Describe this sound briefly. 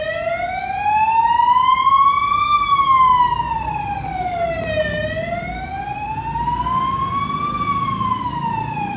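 Emergency vehicle siren wailing.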